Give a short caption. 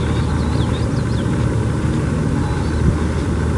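Steady low outdoor rumble with no clear single source.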